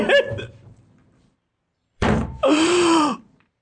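A man's excited yelling tails off, then after a silent gap comes a sharp thump, followed by a strained shout that rises and falls in pitch.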